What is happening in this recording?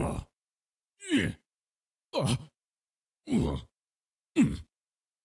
Man Hurt Noises
A man, attacked by a large spider. Or two.
man, male